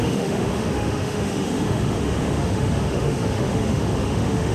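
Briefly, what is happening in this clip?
Light propeller airplane heard from inside the cabin, its engine and propeller making a steady drone with a low hum under an even rushing hiss, as it descends to land.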